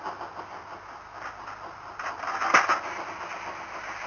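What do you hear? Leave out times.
Narrow-gauge steam locomotive 099 738-7 letting off steam with a quick rhythmic pulsing.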